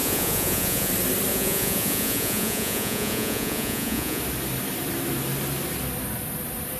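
A motor vehicle's engine running and slowly fading away, with faint wavering pitch and a low rumble, over a steady high hiss.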